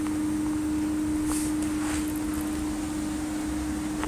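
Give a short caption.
Steady single-pitched electrical hum with faint hiss and a few soft clicks.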